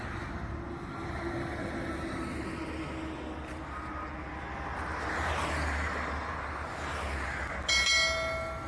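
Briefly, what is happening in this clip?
Road traffic.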